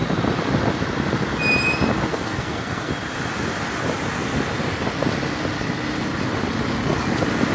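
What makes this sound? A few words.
motorcycle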